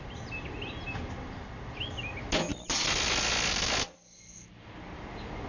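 Small homemade liquid-fuelled rocket engine firing for about a second. A sharp pop opens it, then a loud steady rushing hiss that cuts off suddenly. The burn is "wet" and weak: the oxidiser-to-fuel ratio is far too fuel-rich (about 0.39:1), so the engine is barely combusting.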